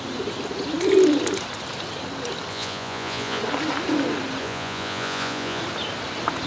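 Pigeons cooing: low, rising-and-falling coos a few seconds apart, loudest about half a second in, with faint higher chirps from small birds.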